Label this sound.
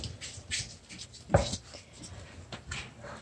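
puppy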